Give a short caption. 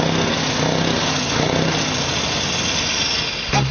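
Heavy truck's diesel engine idling steadily, heard close to the side of the cab.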